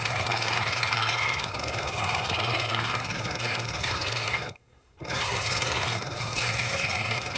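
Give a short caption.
Scroll saw running and cutting small slots in a thin piece of wood: a steady motor hum under a hiss from the blade.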